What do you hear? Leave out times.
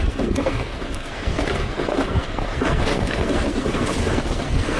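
Mountain bike riding over a rough, rocky trail: continuous rattle and clatter of the bike, with frequent knocks as the wheels hit rocks, tyre noise, and wind rumble on the action camera's microphone.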